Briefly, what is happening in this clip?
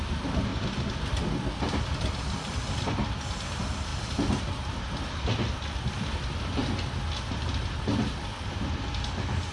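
Nankai electric train running along the track, heard from inside the front cab: a steady low rumble of wheels on rail, with occasional sharp clacks as the wheels pass rail joints.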